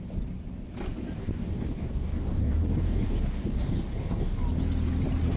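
Towing speedboat's outboard motor running under way, a steady low drone with wind buffeting the microphone and water rushing past; it gets louder about two seconds in.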